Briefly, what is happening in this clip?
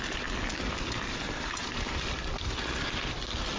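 Huffy Good Vibrations klunker bicycle being ridden along a dirt trail: tyres rolling over the ground with scattered clicks and rattles from the bike, and wind rumbling on the microphone.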